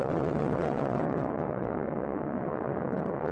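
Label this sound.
jet engine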